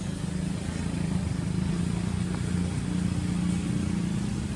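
A steady low hum over constant background noise, with no distinct event standing out.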